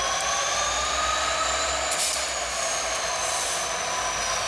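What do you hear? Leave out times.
Two Conrail diesel locomotives heading a coal train passing slowly.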